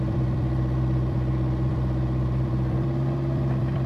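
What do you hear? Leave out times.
Caterpillar 304E mini excavator's diesel engine running at a steady speed as the machine digs.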